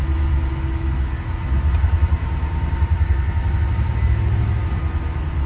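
Ram 5.7 L Hemi V8 running roughly with a low, uneven rumble, barely staying running. It has a dead miss on cylinder one, which makes zero compression from a mechanical fault. Heard from inside the truck's cab.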